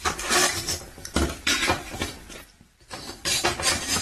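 Scallop shells clicking and scraping against each other and the plate as a scallop is picked out of its shell by hand, in short irregular clicks with a brief hush about two and a half seconds in.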